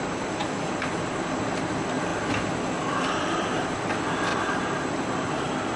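A few light clicks and a brief rustle as cables and plastic connectors are handled inside a computer case, over a steady background hiss.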